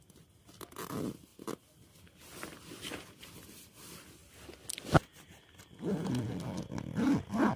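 Sleeping bag zipper pulled in short rasping strokes, with rustling of the bag's quilted fabric and a sharp click about four and a half seconds in.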